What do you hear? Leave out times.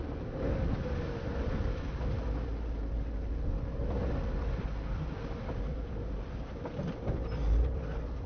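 Jeep engine running steadily at low speed while crawling the trail, a constant hum under rumbling noise. Low gusts of wind buffet the microphone at times.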